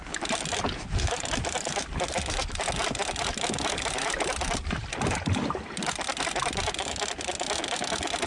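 Small waves lapping against the tubes of an inflatable boat drifting at sea: a steady wash with many small, irregular splashes.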